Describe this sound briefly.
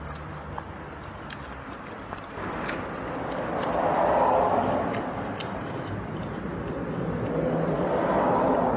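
Close-up chewing and eating sounds, with many short wet mouth clicks, as food is eaten by hand.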